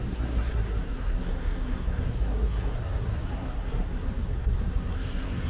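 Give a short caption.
Steady low rumble of street traffic passing on a city street.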